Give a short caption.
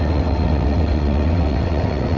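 Class 66 diesel-electric freight locomotive pulling away under power: a loud, deep engine drone with a whine that climbs steadily in pitch as it accelerates.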